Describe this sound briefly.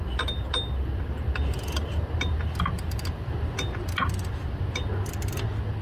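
Hand tools clinking and clicking against metal at irregular intervals while working around a turbocharger in an engine bay, over a steady low hum.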